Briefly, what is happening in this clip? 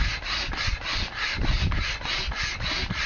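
Hand barrel pump inflating an inflatable float tube through its hose.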